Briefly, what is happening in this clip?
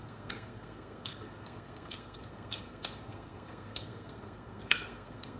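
Seasoned blue crab shells being cracked and crunched apart while eating: about ten short, sharp snaps at uneven intervals.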